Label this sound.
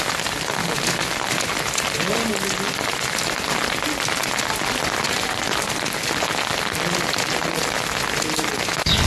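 rain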